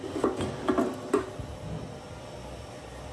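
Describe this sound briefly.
A cast-iron pillow-block bearing housing and bearing boxes being handled and set down on a stainless steel machine frame.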